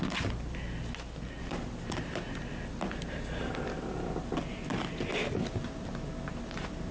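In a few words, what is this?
handling noise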